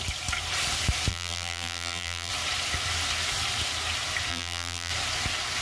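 Ginger-garlic paste sizzling loudly in hot oil in a kadhai, with a few light taps of the spatula as it is stirred. The sizzle drops away sharply near the end.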